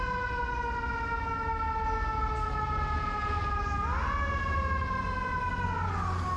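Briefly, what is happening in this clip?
Fire truck siren wailing.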